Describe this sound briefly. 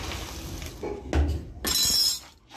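Dry puffed rice, sev and papdi being mixed in a plastic bowl.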